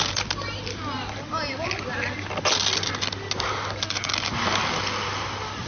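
Ferro-rod fire starter (a "flint") scraped with a metal striker to throw sparks onto paper tinder: two sharp scrapes right at the start, another a little before halfway, then a run of lighter scrapes.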